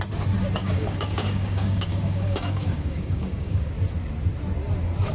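A metal spatula scraping and clinking against a steel wok as noodles are stir-fried, with food sizzling in the hot wok. The clinks come irregularly over a steady sizzle and a low hum.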